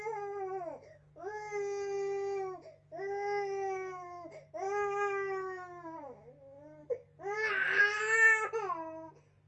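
Baby boy crying in a run of long wails, each about a second long with short gaps for breath between them; one wail about seven and a half seconds in is louder and more strained than the rest.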